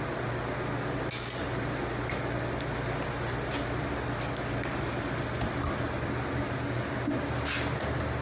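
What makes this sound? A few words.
rotary tool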